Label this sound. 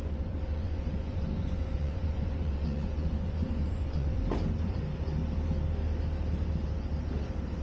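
service truck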